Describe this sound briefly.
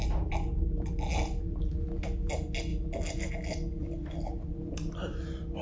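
A man gulping water from a glass, a run of short irregular swallows and breaths over a low steady drone.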